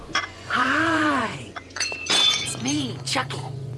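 A film scene's sound: a voice cries out, rising then falling in pitch for about a second, then a crash of breaking glass with clinking pieces a little after two seconds in, the loudest moment, followed by another short cry over a low steady hum.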